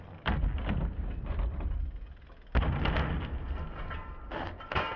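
Loud thuds and clatter of a BMX bike and rider crashing on a kicker ramp, over a low rumble, with the heaviest impact about three seconds in and another sharp knock near the end.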